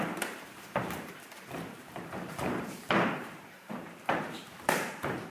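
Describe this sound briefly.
Gloved punches and kicks landing in a kickboxing bout, with feet stamping on the ring canvas: irregular thuds, a few of them much louder than the rest.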